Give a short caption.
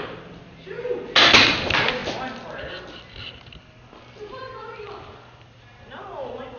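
Paintball fire.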